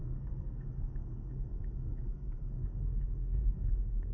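Steady low rumble of a moving car's road and engine noise, picked up inside the cabin by a dashcam while driving at about 30 mph. A faint, regular ticking runs alongside, about three ticks a second.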